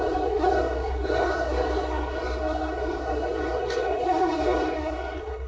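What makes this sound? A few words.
train horn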